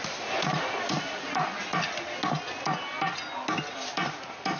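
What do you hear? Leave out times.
Meat cleaver chopping a whole chicken into pieces on a thick round wooden chopping block.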